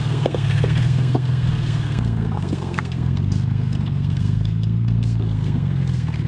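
Off-road truck engine running at low speed, with scattered clicks and knocks over it; the engine note shifts slightly about two seconds in.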